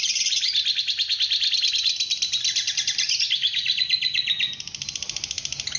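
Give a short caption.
Fischer's lovebird singing a long 'ngekek'.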